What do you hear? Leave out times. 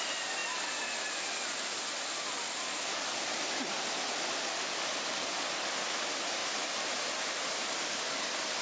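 Waterfall cascading over boulders into a rock pool: a loud, steady rush of falling and churning water.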